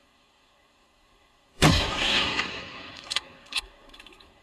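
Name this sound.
rifle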